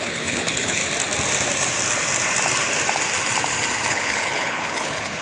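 O-scale model electric commuter train (Lackawanna MU cars) running past on the layout track: a steady rolling clatter of metal wheels on rail, loudest about halfway through and easing off near the end.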